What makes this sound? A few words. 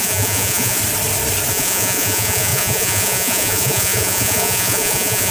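water tap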